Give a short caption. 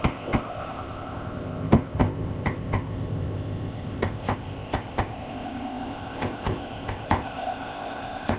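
Waratah A-set double-deck electric train departing: a traction whine of several tones gliding slowly over a rumble.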